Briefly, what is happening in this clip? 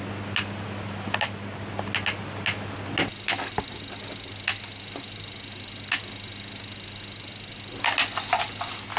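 Irregular light clicks and taps of small plastic parts being handled and fitted together on a table.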